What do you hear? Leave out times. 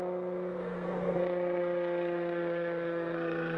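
12-valve VR6 engine with a modified exhaust running at steady revs, its pitch creeping slightly upward.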